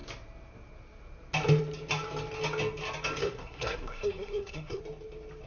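Hard-boiled eggs and ice cubes clinking and knocking against a metal saucepan as a hand stirs through the ice water, starting about one and a half seconds in, over a steady low hum.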